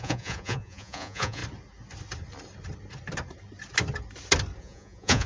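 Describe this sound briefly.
Plastic dashboard trim being handled and pressed into place: irregular sharp clicks and knocks of plastic panels and clips, a few of them louder snaps.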